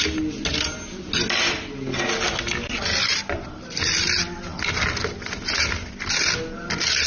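A fork clinking and scraping on a plate as it presses into and breaks crisp fried gram-flour fafda, in about ten short crackly bursts.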